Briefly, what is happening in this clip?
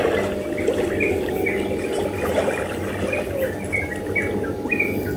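Many small birds chirping in quick, short, high chirps, over a steady low hum.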